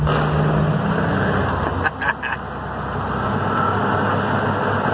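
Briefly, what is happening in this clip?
A 1977 Peterbilt 359's diesel engine running on the road, heard from inside a car following it, over the car's road noise.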